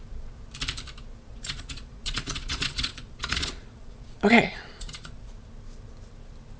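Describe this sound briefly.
Typing on a computer keyboard.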